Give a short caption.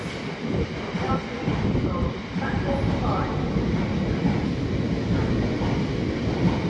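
Freight train of bogie cement tank wagons rolling steadily past, wheels rumbling and clicking over the rail joints.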